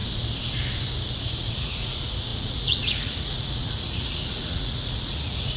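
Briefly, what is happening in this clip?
Woodland ambience: a steady high-pitched insect hum.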